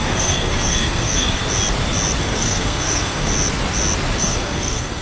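Insects calling: a short high chirp repeating evenly about twice a second over a steady, very high-pitched insect hiss, fading out near the end.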